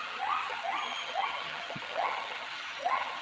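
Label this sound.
gibbon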